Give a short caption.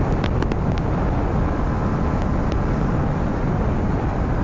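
Motorcycle on the move: steady wind rush over the microphone, with the engine's drone faintly underneath, shifting slightly in pitch.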